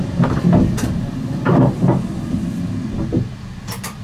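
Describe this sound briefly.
Siemens Avenio tram's electric drive whining down in pitch as it brakes to a stop, with the running rumble fading. At the stop there are several knocks from the doors.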